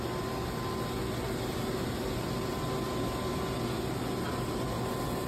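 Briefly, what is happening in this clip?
Star SV-12 CNC Swiss-type screw machine running: a steady mechanical hum with several held tones.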